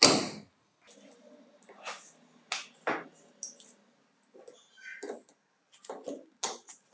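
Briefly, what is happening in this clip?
Irregular sharp clicks and taps of hand tools and small hard parts of a battery pack being handled on a workbench.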